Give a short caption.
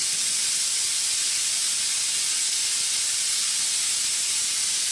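Coolant spraying inside a Tongtai SH-5000P horizontal machining center, a steady hiss.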